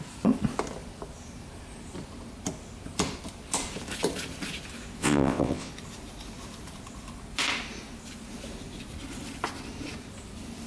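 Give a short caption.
Scattered knocks and clicks of a metal carburetor body and hand tools being handled and set down on a concrete floor.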